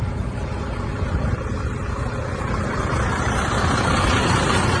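Steady road and engine noise heard from inside a moving car, a low rumble with tyre hiss that swells slightly about four seconds in as the car draws alongside a tow truck.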